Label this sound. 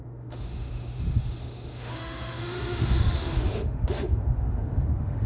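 cordless drill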